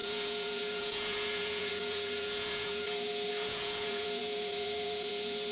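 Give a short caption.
Table saw running with a steady whine while its blade trims the wooden blades of a siren rotor turned against it, the cuts coming as about six short bursts of hiss.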